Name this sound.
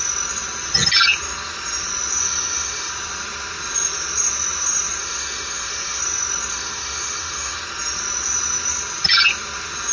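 cricket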